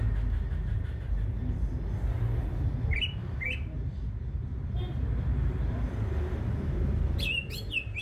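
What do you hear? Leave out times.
Male greater green leafbird (cucak hijau) singing in quick bursts of short, clear chirping notes.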